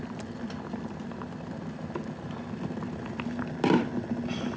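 Fish-and-shrimp sinigang broth bubbling at a boil in a steel pot, with small scattered pops over a faint steady hum. One sharp clack stands out just before the end.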